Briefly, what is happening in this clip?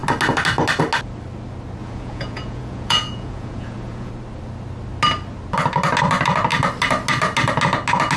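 Long metal spoon stirring a green tea latte in a tall glass, clinking quickly against the glass in two long spells.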